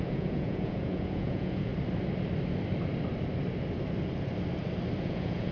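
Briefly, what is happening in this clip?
Motor scooter riding in dense motorbike and car traffic: a steady rumble of engines and road noise, heard from the moving scooter.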